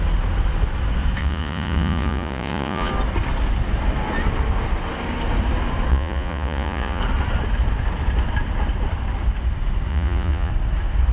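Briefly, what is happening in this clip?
Heavy diesel earth-moving machinery running steadily with a deep engine sound.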